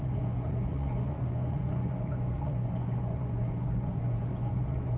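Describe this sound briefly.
Steady low machinery hum, unchanging, with a faint hiss over it.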